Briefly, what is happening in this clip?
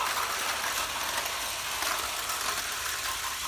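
Battery-powered Takara Tomy Plarail toy trains running on plastic track: a steady high motor whir with a light clatter of wheels and gears.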